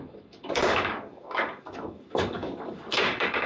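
Foosball table in play: a run of sharp knocks and clacks from the ball and the plastic men on the rods, at irregular intervals, loudest about half a second in and again about three seconds in.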